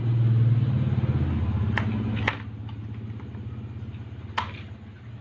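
Clicks and knocks of metal parts as an electric fan motor's rotor and end housing are fitted together by hand, over a low steady hum that eases after a sharp knock a little past the halfway point.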